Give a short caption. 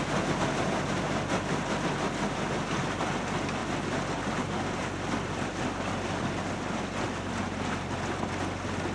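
A motorboat's engine running steadily under a rush of wind and water.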